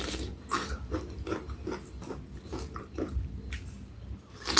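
Close-miked chewing and biting of a mouthful of food eaten by hand, a run of soft wet chews about two a second. Louder bites come at the start and again near the end as another mouthful goes in.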